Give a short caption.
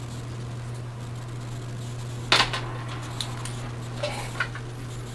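A few light clicks and taps of a tool and hard parts being handled on a workbench.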